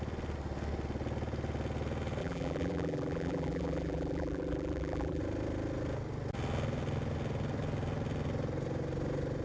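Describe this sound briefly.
Kawasaki KLR650's single-cylinder four-stroke engine running steadily while the motorcycle rides along a dirt road.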